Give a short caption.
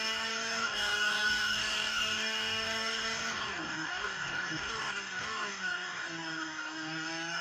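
Superkart's twin-cylinder two-stroke engine at full racing effort, with wind rushing past.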